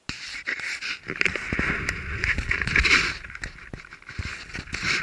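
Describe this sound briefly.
Dry twigs and brush rustling and crackling close to the microphone.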